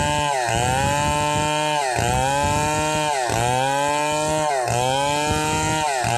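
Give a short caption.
Stihl chainsaw ripping lengthwise through a thick hardwood plank, the engine held at high revs under load.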